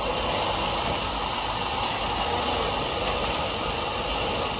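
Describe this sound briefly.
Steady background hiss with no distinct sound events.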